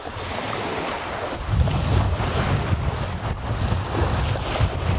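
Wind buffeting the microphone over a steady rushing hiss of wind and water; a heavy low rumble of wind on the mic sets in about one and a half seconds in.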